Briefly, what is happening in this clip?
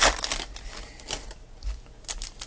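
Foil trading-card pack wrappers crinkling and tearing open in the hands, several crackly rustles with quieter card handling between them.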